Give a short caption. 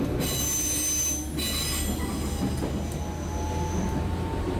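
Onboard a JR 115-series electric train's motor car, KuMoHa 115-302, under way: the steady rumble of wheels on rail and running gear.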